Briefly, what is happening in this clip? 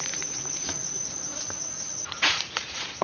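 Insects calling in the forest.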